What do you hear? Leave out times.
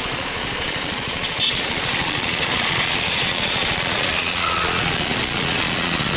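Riding a Suzuki Gixxer 250 motorcycle through town traffic: wind rumbling over the microphone and the single-cylinder engine running.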